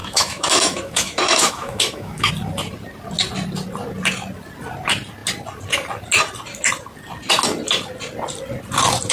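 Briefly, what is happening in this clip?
Close, wet chewing and lip smacking from a person eating panta bhat, rice soaked in water, by hand.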